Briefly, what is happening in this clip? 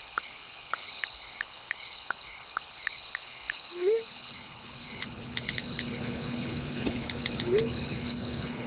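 Night insect chorus.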